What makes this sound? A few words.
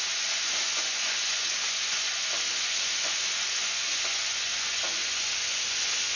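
frying onions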